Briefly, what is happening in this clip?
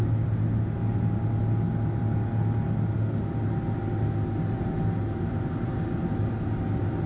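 Cabin noise of a Boeing 777-300ER's GE90-115B engines heard from a window seat: a steady, loud low drone.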